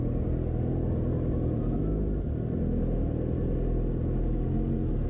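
Yamaha FZ6's 600 cc inline-four motorcycle engine running steadily at low revs while the bike creeps along in slow traffic.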